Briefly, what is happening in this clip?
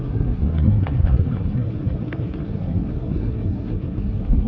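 Low, steady rumble of a Boeing 747's four jet engines as the airliner rolls out on the runway just after touchdown, heard from a distance.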